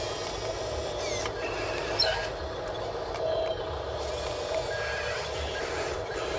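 Small electric motors and plastic gearboxes of RC construction models whining as a crawler bulldozer and wheel loader drive over dirt, with a few short squeaks and a sharp click about two seconds in.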